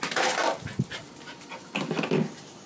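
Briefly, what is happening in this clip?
Three-month-old Welsh Corgi puppy making scattered sounds as she runs about: short clicks and scuffles come and go.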